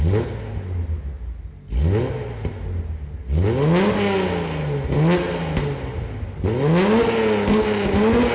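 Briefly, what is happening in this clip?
Datsun 240Z's 2.4-litre straight-six being revved at standstill in a series of quick blips, each rising and falling in pitch.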